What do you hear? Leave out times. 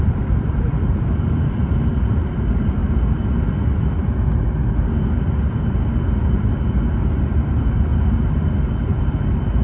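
Cabin noise inside a moving E7 series Shinkansen car: a steady low rumble of the train running on the track.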